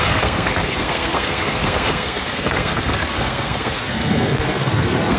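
AgustaWestland AW101 Merlin Mk4 helicopter lifting off and climbing away: a steady, heavy rush of rotor and turbine noise with a deep rumble. The rotor downwash is buffeting the microphone.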